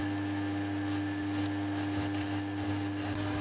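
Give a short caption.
Round column milling machine running with a steady motor hum as its twist drill bores into a metal part held in the vise.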